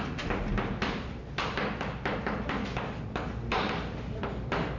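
Chalk on a blackboard: an uneven run of sharp taps and short scrapes, one for each stroke of the Japanese characters being written.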